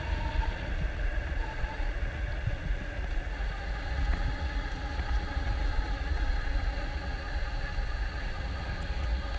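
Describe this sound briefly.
Electric bike riding along at speed.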